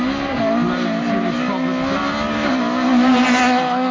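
Toyota rally car's 1600cc four-cylinder engine revving hard and held at high rpm as it drives up the course, its pitch wavering only slightly. A short rushing hiss rises over it near the end.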